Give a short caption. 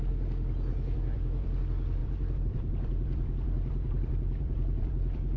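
Engine of a small wooden passenger ferry boat running steadily under way, a low, even drone.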